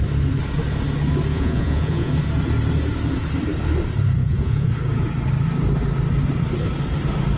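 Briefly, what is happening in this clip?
Engine and road noise of a moving motor vehicle heard from inside it, a steady low rumble with no clear change in speed.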